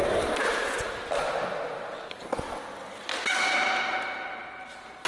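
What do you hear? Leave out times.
Skateboard wheels rolling on a smooth concrete floor, broken by sharp clacks of the board's tail and trucks hitting the ground.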